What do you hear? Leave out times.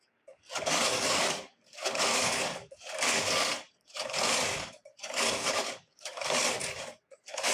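Brother knitting machine carriage slid back and forth across the needle bed, knitting row after row.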